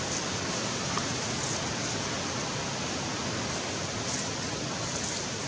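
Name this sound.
noise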